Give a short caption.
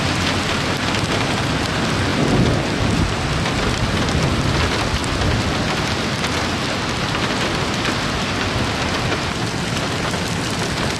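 Steady heavy rain falling on wet, flooded pavement.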